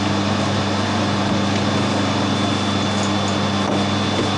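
Metal lathe running at a steady speed, its motor and gearing giving an even hum with a thin high whine. A single sharp click comes about four seconds in.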